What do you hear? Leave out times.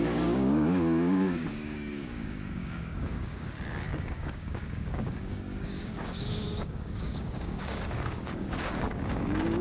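Dirt bike engine at full race pace, the revs climbing and falling again and again as the rider accelerates, shifts and backs off.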